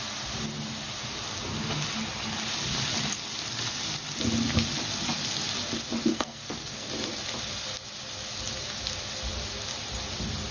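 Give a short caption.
Cabbage, onion and cooked rice sizzling steadily in a hot frying pan on high flame. A spatula scrapes and taps now and then as the rice is stirred in.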